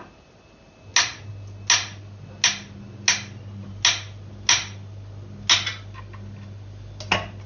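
Knife cutting a banana on a cutting board: about eight sharp taps of the blade striking the board, roughly one every two-thirds of a second, starting about half a second in.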